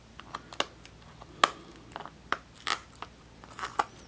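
Fingers picking at tape on a small clear plastic eraser case, giving a string of light, irregularly spaced plastic clicks and crackles, with a slightly longer, louder crackle near the end.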